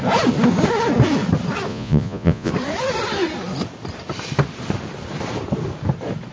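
Rooftop tent's door zipper being pulled open in a run of scratchy rasps and clicks, with the tent fabric rustling as the door panel is pushed aside.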